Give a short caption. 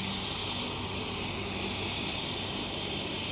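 Air-ambulance helicopter running steadily: a high-pitched rushing whine over a low hum.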